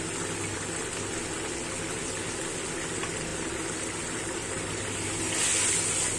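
Watery potol and brinjal curry simmering in a karahi, a steady bubbling hiss. A brief louder hiss comes about five and a half seconds in, and a sharp click just before the end.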